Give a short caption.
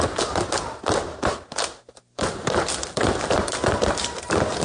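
Step team stepping.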